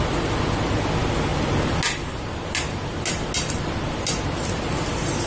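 A serrated knife cutting through a crisp, many-layered chatti pathiri on a plastic plate: five sharp clicks in the middle, the first the loudest, over a steady low hiss.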